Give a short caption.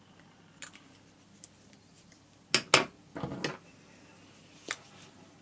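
Plastic felt-tip pens being capped, put down and picked up.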